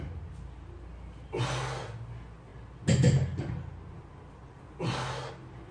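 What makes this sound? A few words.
breathing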